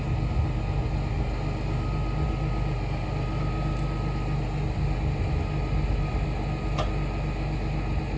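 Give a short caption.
A tractor engine running steadily while the Field-Pro sprayer's folding boom unfolds hydraulically.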